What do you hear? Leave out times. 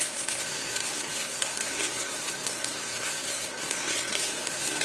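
Stick-welding arc from a Forney Easy Weld 100 ST turned down to about 50 amps with a 1/8-inch 7014 rod.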